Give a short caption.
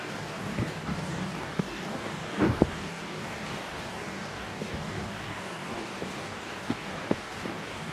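Steady rain.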